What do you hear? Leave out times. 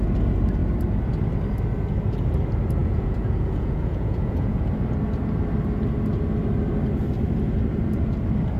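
Cab interior of a Scania G420 truck on the move over a gravel road: the six-cylinder diesel engine's steady drone under the rumble of tyres on gravel, with occasional clicks and rattles.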